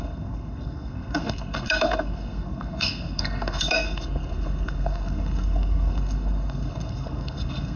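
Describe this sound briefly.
A baby monkey peeling and chewing pieces of a tuber: scattered small clicks and crunches of handling and eating.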